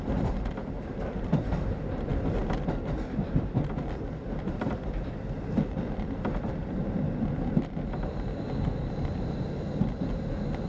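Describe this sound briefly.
Interior of a diesel local train running along the line: steady engine drone and the rumble of wheels on the rails, with scattered light clicks from the track.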